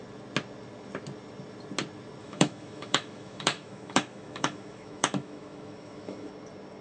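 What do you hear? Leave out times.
Kitchen knife cutting sliced ham into strips on a wooden cutting board.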